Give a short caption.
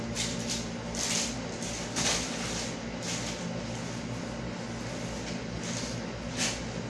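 A steady low hum with a few brief rustles and knocks from items being handled.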